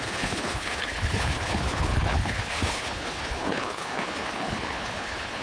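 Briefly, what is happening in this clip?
Steady hiss of skis sliding over groomed snow, with wind rumbling on the microphone now and then.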